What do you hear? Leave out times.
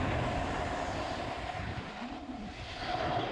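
Wind buffeting the microphone over the hiss and scrape of edges sliding on groomed snow during a run down a ski slope, with a low rumble and a faint steady hum.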